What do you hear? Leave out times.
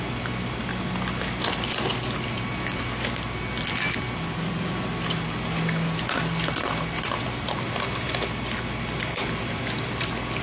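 Small dog eating dry kibble from a stainless steel bowl.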